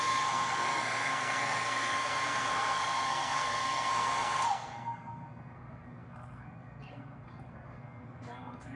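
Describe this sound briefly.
Handheld hair dryer running steadily on wet hair, a loud rush of air with a steady high motor whine.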